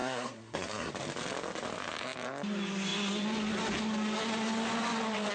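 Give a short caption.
Rally cars driving hard on a tarmac stage, one after another across several short clips. Engines rev high and drop back again and again as the drivers shift gears and brake for corners.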